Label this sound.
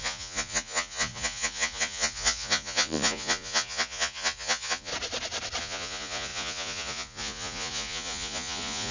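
spray bottle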